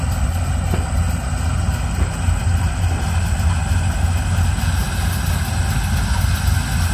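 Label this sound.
combine harvester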